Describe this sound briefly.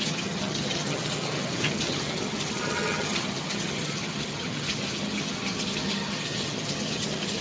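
Heavy rain pouring onto a paved courtyard and trees: a steady hiss with many sharp taps of drops.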